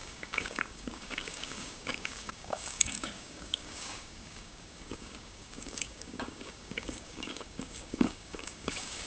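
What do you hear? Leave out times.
Close-miked chewing and crunching of chocolate balls, a stream of irregular short crunches.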